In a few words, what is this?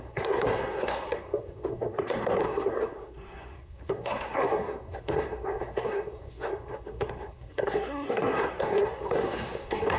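engine cover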